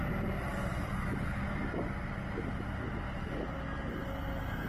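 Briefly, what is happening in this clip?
Kobelco SK200 excavator's diesel engine running under load with a steady whine as the machine swings back from the truck and digs.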